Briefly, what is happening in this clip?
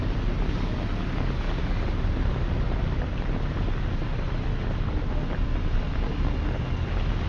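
Steady street ambience of a rainy city: traffic running on a wet road with a continuous hiss and low rumble.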